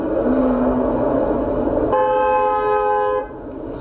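A sports car draws closer, its engine and road noise growing louder, then its horn sounds once, a steady blare lasting just over a second.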